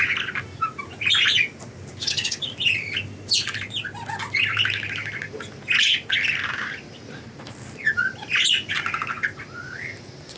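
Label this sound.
budgie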